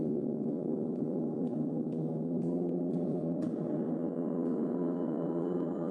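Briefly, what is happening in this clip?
A 40-inch Mother Tesla gong played continuously with a felt mallet, its many overlapping tones sustaining into a dense, steady wash of sound.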